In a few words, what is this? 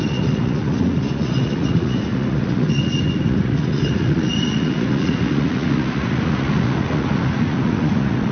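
tram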